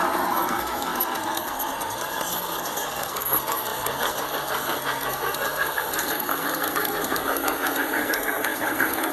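Large-scale garden model train running on outdoor track, a steady mechanical clatter of wheels and motor. A faint low hum rises about two seconds in and then holds.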